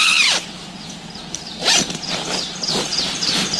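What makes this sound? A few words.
zipper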